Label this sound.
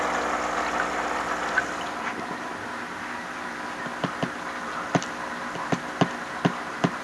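aquarium pump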